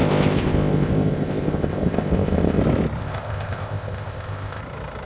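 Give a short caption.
A Mahindra 475 DI tractor's diesel engine runs steadily as it pulls a loaded earth trolley away.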